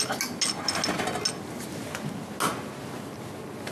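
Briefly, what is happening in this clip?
Light clicks and taps of small parts being handled.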